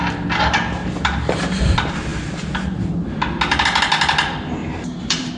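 Hand ratchet clicking in a quick run of about a dozen clicks a little after halfway, as a bolt is run in on the engine mount of a chassis, with scattered small metal clinks around it.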